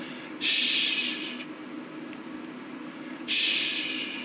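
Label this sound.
shushing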